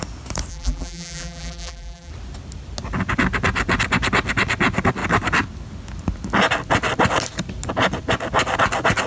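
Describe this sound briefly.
Pink plastic scratcher scraping the coating off a lottery scratch-off ticket in runs of quick back-and-forth strokes, broken by short pauses.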